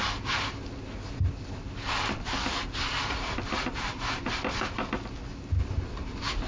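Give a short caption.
Cloth and paper rubbing over a lacquered wooden plate as it is wiped by hand, with scattered small clicks.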